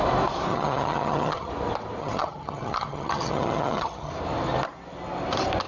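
Blitz chess: chess pieces clacked down on the board and the chess clock's buttons slapped in quick turn, about a dozen sharp irregular clacks over a low room murmur.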